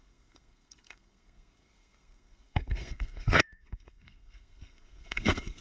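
Handling noise from the action camera being moved and turned by hand: rubbing and knocking on the camera and its mount, in two loud bursts, the first cutting off suddenly about three and a half seconds in, the second starting about five seconds in, with only faint ticks before them.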